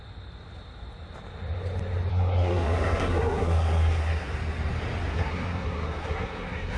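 A road vehicle going by: a low rumble and rushing noise swell about one and a half seconds in and slowly ease off, and a second low rumble rises near the end.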